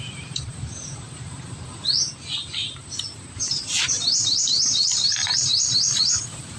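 A bird calling: a few scattered chirps, then a fast run of about ten high, rising, evenly repeated notes lasting some two seconds. A brief rustling noise comes right at the end.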